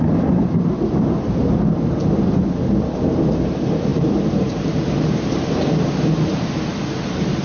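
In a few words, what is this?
thunderstorm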